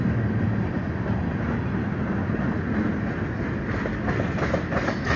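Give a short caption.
Freight cars of a passing BNSF mixed freight train rolling by on the rails.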